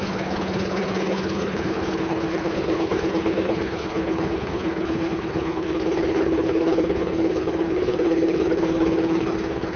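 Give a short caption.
1942 16-inch Westinghouse Power Aire electric fan running with a broken blade.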